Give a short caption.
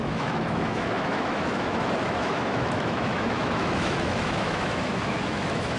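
Explosives demolition of a power-plant structure heard close up.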